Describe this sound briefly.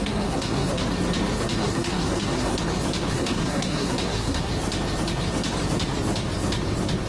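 Steamship's steam engine running at a steady speed.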